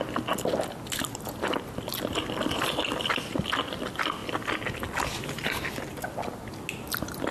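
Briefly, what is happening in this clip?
Person eating with mouth sounds.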